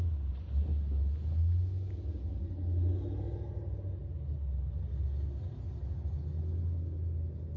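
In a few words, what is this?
car exhaust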